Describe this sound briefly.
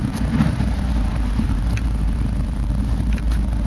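4x4's engine running steadily, heard from inside the cab as it drives over a rough off-road track.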